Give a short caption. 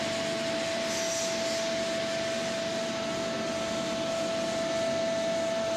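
Roundo PAS 360 section bending machine running as it rolls a flat bar into a curve.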